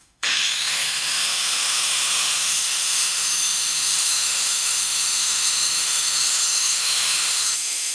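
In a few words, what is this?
angle grinder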